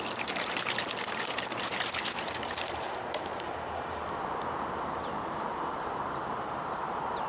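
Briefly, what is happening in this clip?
Steady outdoor background hiss and rumble throughout.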